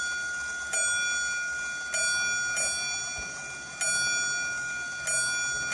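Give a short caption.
Westclox Big Ben Chime Alarm's chime going off.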